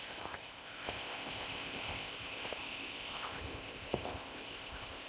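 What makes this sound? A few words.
insects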